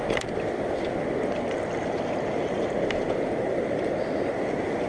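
Fast-flowing river water rushing over shoreline rocks, a steady noise with no letup. One sharp click comes about half a second in.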